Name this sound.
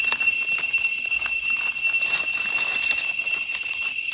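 insect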